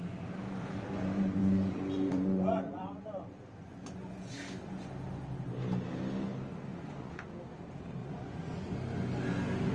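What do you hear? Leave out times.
Motorcycle engine running.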